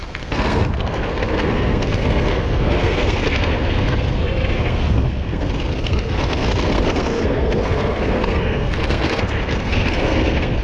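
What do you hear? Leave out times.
Heavy wind rumble on a mountain biker's camera microphone, mixed with tyre and trail noise during a fast descent of a flow trail. Steady and loud, with a few short dips.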